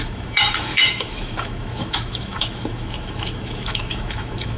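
Close-miked chewing of a mouthful of noodles, with small wet mouth clicks throughout and two sharper clicks about half a second and a second in.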